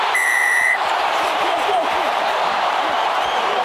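Referee's whistle blown once in a short, steady blast of about half a second, shortly after the start, awarding the try. Steady stadium crowd noise runs underneath.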